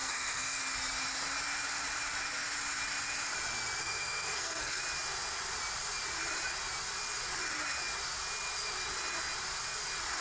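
Rotational atherectomy (RotaPro Rotablator) burr's air turbine spinning at high speed during a polishing run: a steady high-pitched whine over a strong hiss, holding an even pitch throughout.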